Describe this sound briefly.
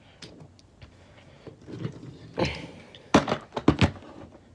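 Die-cast toy trains being handled on a wooden tabletop.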